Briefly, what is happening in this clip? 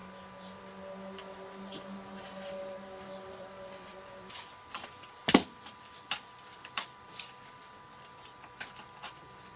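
Scattered small clicks and taps of hands fitting a battery-management cell board and its wire onto a lithium cell's terminal.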